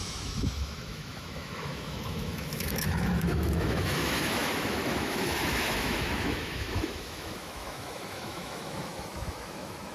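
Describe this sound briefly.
Surf washing onto a pebble beach, with wind rumbling on the microphone.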